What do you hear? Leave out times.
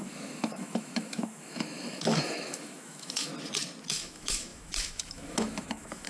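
Screwdriver prying apart a plastic terminal block to free its brass contacts: irregular sharp clicks, taps and snaps of the metal blade against plastic and metal, with a few louder cracks.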